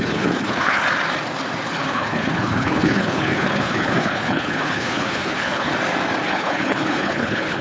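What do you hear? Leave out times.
Diesel locomotive engine running.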